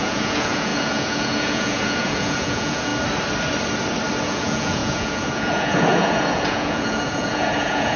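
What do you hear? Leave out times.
Hydraulic mold upender (turnover machine) running as its table tilts up, a steady mechanical hum and whine with several high tones and a few brief louder noises.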